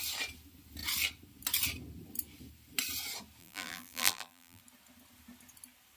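Metal spatula stirring and scraping crumbly roasted moong dal around a kadhai, about seven short strokes, ending with a scrape and clink as mawa (khoya) is scooped from a steel bowl into the pan about three and a half seconds in; the last couple of seconds are quieter.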